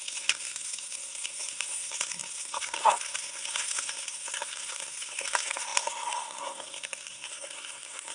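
Light crackling and rustling over a steady high hiss, with many small clicks and one brief louder sound about three seconds in.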